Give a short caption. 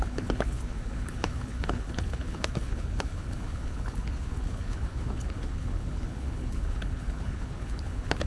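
Light rain pattering, with scattered drops striking close by, over a steady low rumble.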